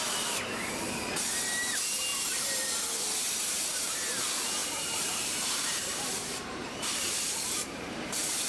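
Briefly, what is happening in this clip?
Rotating airplane ride running, with a steady hiss throughout and faint voices under it.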